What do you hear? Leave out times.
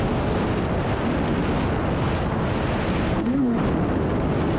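Stand-up jet ski's two-stroke engine running hard, its pitch rising and falling with the throttle over a constant loud rushing noise.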